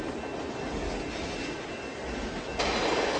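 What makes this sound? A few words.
steam train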